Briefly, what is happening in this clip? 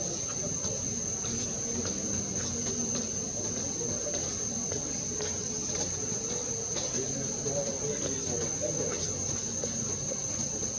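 Steady insect chorus: one continuous high-pitched drone, with a low background rumble and a few faint clicks.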